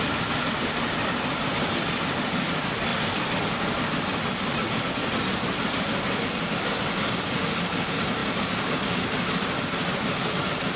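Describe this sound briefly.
A Shay geared steam locomotive running along the track with its passenger car, a steady, continuous train sound.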